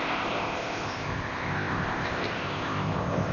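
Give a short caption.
Two coupled Konstal 105Na trams approach along the street with road traffic beside them.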